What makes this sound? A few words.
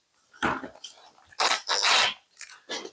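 impact driver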